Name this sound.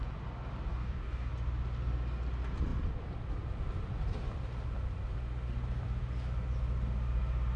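vehicle engine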